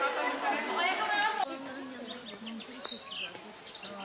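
People talking at once without clear words, with children's high voices. About a second and a half in the sound changes abruptly to a lower adult voice with a few brief high chirps.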